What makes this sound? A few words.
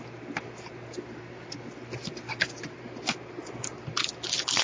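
card pack wrapper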